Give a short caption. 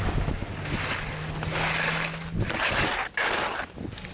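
Wind buffeting the microphone of a camera carried by a skier moving downhill.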